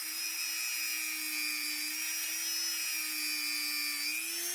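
Dremel rotary tool spinning a cotton buffing disc at a steady high speed, a single high whine, as it buffs a French-polish finish onto a wooden chess piece. A fainter lower hum stops near the end, and the whine lifts slightly just before the tool is switched off.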